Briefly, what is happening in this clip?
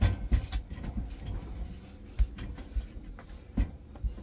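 Plastic kit bags of diamond painting kits rustling and crinkling as they are handled, with scattered light clicks and knocks on a wooden table.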